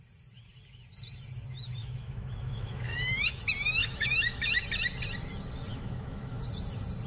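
Wild birds calling over a steady low rumble of ambience. In the middle comes a quick run of chirping, swooping high notes, then a fast series of short, high pips near the end.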